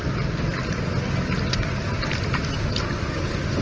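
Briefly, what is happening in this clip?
Steady wind rumbling on the microphone, with a few faint ticks over it.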